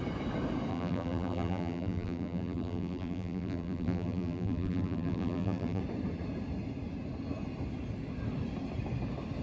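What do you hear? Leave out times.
Freight train wagons loaded with steel rolling steadily past on the track, a continuous noise of steel wheels running on the rail.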